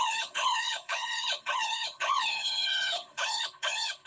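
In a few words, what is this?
chicken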